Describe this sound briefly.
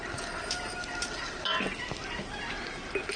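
Glass jars clinking and knocking as they are filled with cooked mushrooms by hand, in frequent sharp taps. Chickens cluck in the background.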